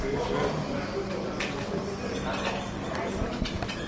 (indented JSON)
{
  "title": "Krems an der Donau, Österreich - Inn",
  "date": "2013-05-08 12:00:00",
  "description": "Lunch's served at an inn in Krems, next to the public spa; the clutter of the plates, cutlery, & the conversation of the guests make a wonderful piece in an instant",
  "latitude": "48.41",
  "longitude": "15.60",
  "altitude": "194",
  "timezone": "Europe/Vienna"
}